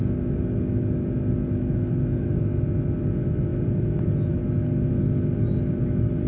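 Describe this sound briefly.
Cabin noise of an Airbus A330-200 airliner: the jet engines and airflow give a loud, steady drone with a few constant low hums running through it.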